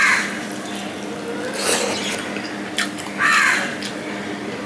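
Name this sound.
crow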